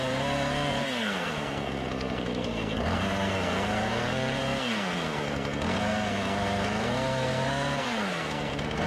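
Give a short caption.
Husqvarna two-stroke chainsaw revved up and let fall back again and again.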